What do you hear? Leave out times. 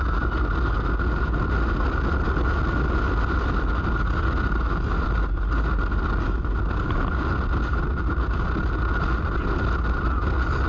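Motor vehicle running steadily on the road: a constant low drone with a steady high whine above it, holding the same speed throughout.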